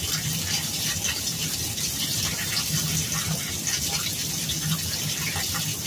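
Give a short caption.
Rainwater running and dripping into a curbside storm drain: a steady trickle with many scattered drips.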